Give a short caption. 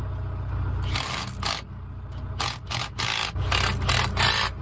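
Loader tractor's engine running steadily with a low rumble.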